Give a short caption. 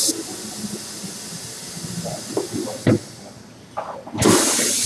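Pneumatic bead breaker on a motorcycle tire machine: compressed air hissing as the pedal-worked cylinder pulls the arm in to break the tire bead off the rim.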